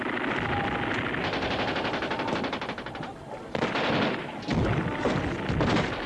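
Battlefield gunfire: machine guns firing in rapid continuous bursts, joined from about three and a half seconds in by louder, heavier blasts.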